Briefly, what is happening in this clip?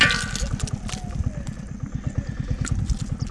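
Small single-cylinder engine running steadily with a rapid, even low chugging, with scattered clicks and splashy sounds over it.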